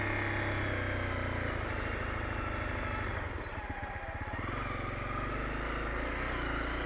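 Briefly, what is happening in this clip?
Honda CRF250L single-cylinder four-stroke engine running as the motorcycle rides slowly on a sandy track.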